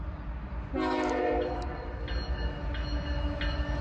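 CSX diesel freight locomotive sounding its air horn: a loud blast starts about a second in and fades, then the horn carries on more softly, over the low rumble of the approaching train.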